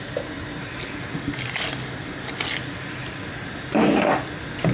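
Stainless-steel cooking pot knocking and clinking as it is handled, with a louder metallic clunk and brief ringing about four seconds in as it is set down on the gas hob's grate.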